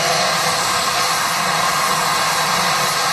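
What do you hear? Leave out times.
Gas torch flame running turned up high, a steady loud hiss, melting platinum in a ceramic crucible.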